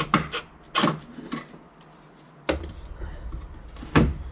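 Knocks and clatters of hand tools and metal fittings being handled at the gearbox ECU housing as its screws come out, about five sharp separate knocks with no drill whir between them.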